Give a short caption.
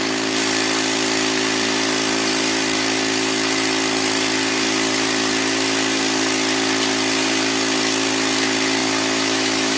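Small gasoline engine driving the water pump of a floating gold suction dredge, running steadily at one speed, over the rush of fast creek water.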